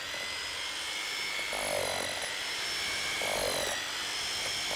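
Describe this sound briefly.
Bosch GSH 5 E electric demolition hammer chiselling into concrete. Its motor runs with a steady whine that sags in pitch each time the chisel is pressed in and hammers.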